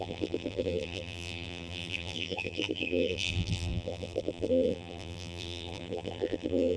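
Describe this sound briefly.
Domestic pigeon cooing over and over.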